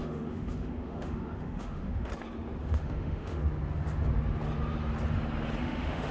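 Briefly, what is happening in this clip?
Steady engine hum of a motor vehicle.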